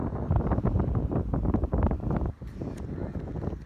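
Wind buffeting the phone's microphone: a gusty low rumble, heaviest in the first half and easing about two and a half seconds in.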